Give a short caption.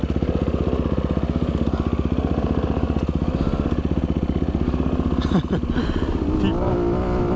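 Honda CRF250RX single-cylinder four-stroke dirt bike engine under way, revving up and down with the throttle.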